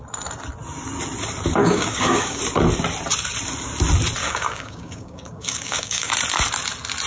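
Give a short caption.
Plastic bubble wrap crinkling and rustling in irregular bursts as it is handled and pulled out of a cardboard box, with a few knocks.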